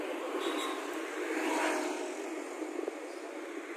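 Outdoor street traffic noise, with a passing vehicle that swells to its loudest about two seconds in and then fades.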